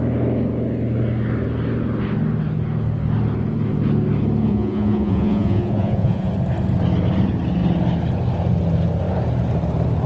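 Douglas DC-3's two radial piston engines and propellers in a display flypast: a loud, steady engine hum, its pitch dropping slightly in the second half as the aircraft passes and climbs away.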